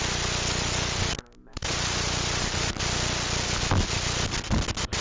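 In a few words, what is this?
static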